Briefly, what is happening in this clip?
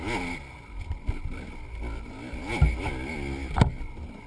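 KTM enduro dirt bike engine revving up and down over and over as it is ridden slowly over rough ground, with several sharp knocks as the bike bumps over the trail.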